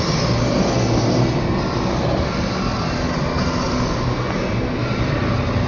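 Steady background noise of a large exhibition hall: a continuous low hum and rumble with no distinct events.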